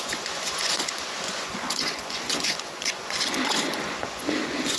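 Small campfire embers crackling with scattered sharp snaps and pops, the loudest about a second, two and a half and nearly four seconds in, as twigs are laid and shifted on them. The wood is frozen and iced, and the fire is smouldering without properly catching.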